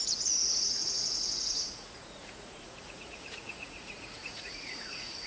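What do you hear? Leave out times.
Outdoor insect and bird ambience.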